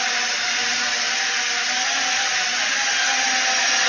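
HHD H6 motorcycle drone, a small toy quadcopter, in flight: its four propellers whir with a steady high whine.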